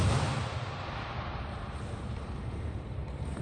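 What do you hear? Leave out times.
A basketball thudding hard against the hoop and the hardwood floor of a large gym. Three loud, echoing impacts.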